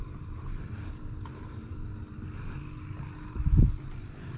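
Low, steady rumble of wind buffeting the microphone, with one short, louder low thump about three and a half seconds in.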